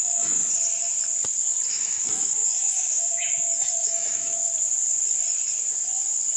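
Insects, such as field crickets, trilling in the grass as a steady high-pitched drone.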